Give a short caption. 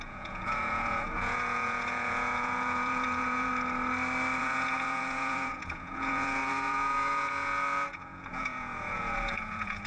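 In-car sound of a 1999 BMW 328is's 2.8-litre straight-six engine driven hard at wide-open throttle. The pitch holds high, breaks off briefly several times, and falls and climbs again a few times as the car slows and picks up speed. The exhaust, disconnected at the midpipe, makes it loud and open.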